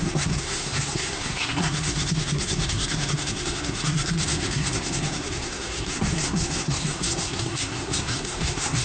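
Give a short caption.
Cloth rubbed by gloved hands over a chrome-plated Jeep hubcap, wiping off rust-remover paste.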